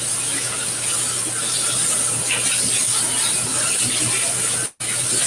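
Kitchen sink tap running faintly while something is washed, a steady rush of water with small clinks. The sound cuts out completely for a moment about four and a half seconds in.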